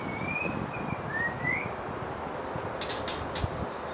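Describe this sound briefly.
White-rumped shama calls.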